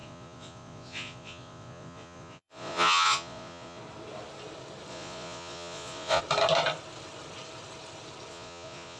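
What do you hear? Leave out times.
Wooden spatula stirring chicken wings and potatoes in a simmering sauce in a non-stick pan, with small scrapes and taps against the pan.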